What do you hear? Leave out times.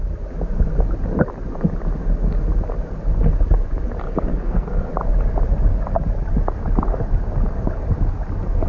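Muffled rush of stream water heard by a camera held underwater: a steady low rumble with many small clicks and ticks scattered through it.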